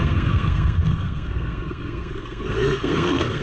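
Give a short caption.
Dirt bike engine revving up and falling back again and again as the bike is ridden hard over rough ground, with a few sudden jumps in the sound where the footage is cut.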